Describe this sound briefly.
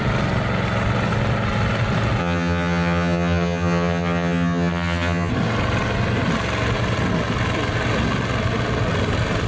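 Ural 6x6 truck's engine running steadily under load as the truck crawls through a deep pit and climbs out.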